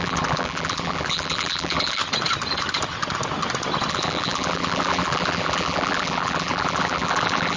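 Hooves of a horse pulling a racing cart at speed, clip-clopping on asphalt in a fast, dense run of hoof strikes over a steady rushing noise.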